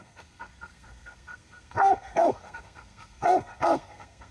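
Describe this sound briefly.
Hunting dog barking treed: loud, evenly spaced barks in bunches of two to five, with short pauses between the bunches, the steady bark of a dog holding game up a tree.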